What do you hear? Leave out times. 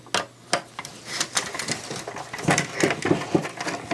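Clicks, taps and small knocks from hands working on an opened CD player, pulling ribbon cables and handling its sheet-metal chassis during disassembly.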